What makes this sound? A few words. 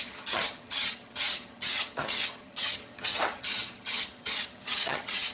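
spray bottle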